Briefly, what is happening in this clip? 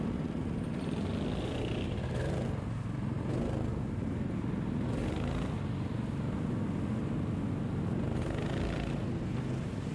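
Go-kart engine running steadily, heard from on board the kart.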